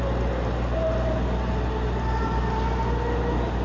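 Hushed church interior: faint room tone with a steady low electrical hum and a few soft, held tones drifting in and out.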